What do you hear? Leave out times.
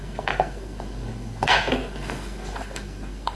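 Hard plastic mower housing parts and a small hand tool clicking, knocking and rattling as they are handled and fitted back together, in irregular runs of sharp clicks with a few louder knocks.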